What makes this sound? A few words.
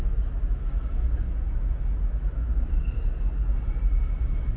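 city ambience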